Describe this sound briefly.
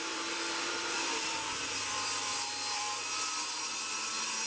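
Bosch GTS10J table saw ripping a 15 mm plywood board.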